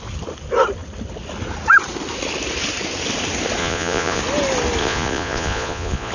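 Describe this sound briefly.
Dogs splashing as they run through shallow seawater.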